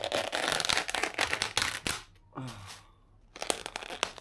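Plastic takeout container lids being popped open: crinkling plastic with sharp snaps and clicks, in two bouts with a short pause between.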